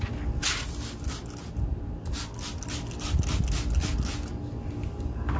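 Hand spray bottle misting water onto a car headlight to wet protective film: one short spritz about half a second in, then a quick run of short hissing spritzes in the middle.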